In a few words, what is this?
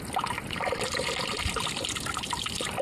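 water splashing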